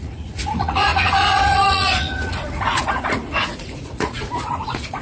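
Chickens clucking in their pens. About a second in, a rooster crows once, a single call lasting about a second and a half, and a few short clucks follow.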